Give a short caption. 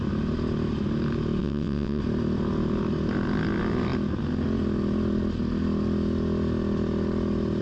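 Sport ATV engine running on a trail ride at a fairly steady throttle. The pitch holds level for long stretches.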